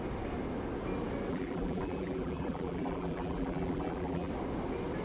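Subway train running through an underground station: a loud, steady rail noise with faint high tones over it.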